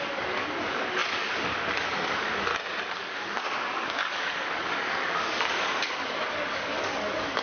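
Ice hockey play in a rink: skate blades scraping the ice and several sharp clacks of sticks and puck, over a low murmur of voices.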